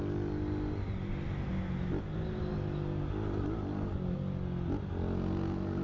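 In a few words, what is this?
motorcycle engine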